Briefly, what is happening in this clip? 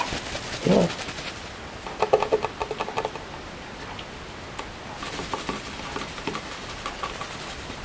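Five-week-old Bengal kitten playing on a fleece cat bed: fabric rustling, with scratches and soft pats from its paws and claws in irregular bursts.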